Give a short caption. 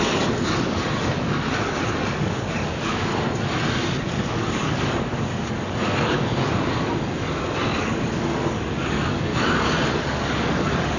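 Double-stack container train's loaded well cars rolling past close by: steady, loud running noise of steel wheels on rail.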